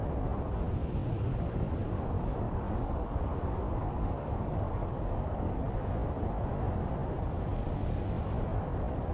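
Steady, loud road noise of a moving car.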